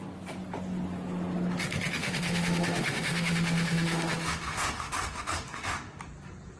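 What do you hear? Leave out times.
Zucchini being grated on a stainless-steel box grater.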